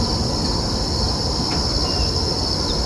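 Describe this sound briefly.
Steady chorus of crickets in a summer field, one even high-pitched trill throughout.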